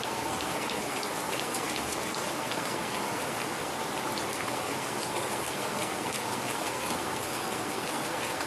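A cat licking a paste treat from a squeeze tube: quick, irregular little wet clicks of the tongue, faint over a steady hiss.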